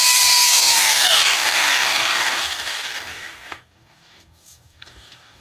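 Electric drill with a strip disc, spinning with a high whine and hiss, then released: the whine drops steadily in pitch and dies away over about two seconds. A faint click follows as it is set down.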